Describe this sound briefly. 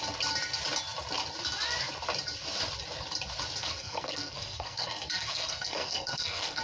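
Hands tossing and mixing cut badhar (monkey jack) pieces with salt and turmeric in a steel bowl: an irregular patter of small clicks and rustles as the pieces knock against each other and the metal.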